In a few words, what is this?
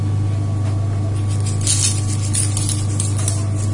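eggplant handling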